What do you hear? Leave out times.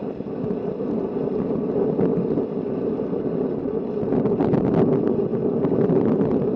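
Steady wind rush on the microphone and road noise from a road bike riding on a wet city street among traffic, with a few sharp clicks or knocks.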